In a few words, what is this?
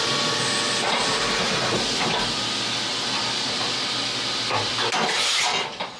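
CNC mill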